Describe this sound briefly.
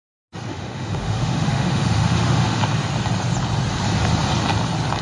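Ford F-150 pickup's engine running with a steady low rumble as the truck crawls over a rough, rocky dirt trail, with faint ticks of small stones under the tyres.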